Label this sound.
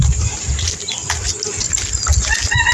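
rooster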